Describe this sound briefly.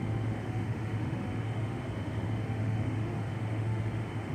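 Steady cabin noise of a jet airliner on the ground, heard from inside the cabin: idling jet engines and air-conditioning making an even, unchanging hum with a faint high whine.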